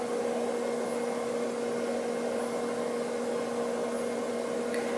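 Steady low electrical hum with a second, higher tone above it, over a soft background hiss; a faint small click near the end.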